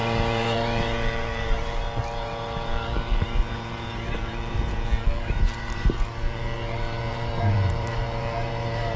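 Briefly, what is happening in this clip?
Budget two-stage electric HVAC vacuum pump running steadily while pulling a vacuum on a refrigerant tank: an even hum with many steady overtones, with a few faint clicks. It doesn't sound like a typical vacuum pump.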